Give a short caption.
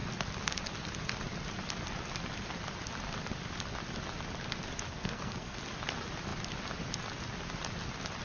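Steady rain ambience with scattered sharp crackles of a wood fire mixed in.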